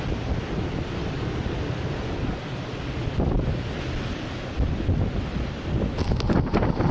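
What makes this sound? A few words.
waves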